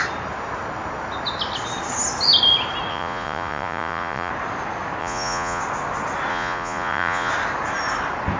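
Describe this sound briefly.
Birds calling over a steady hiss.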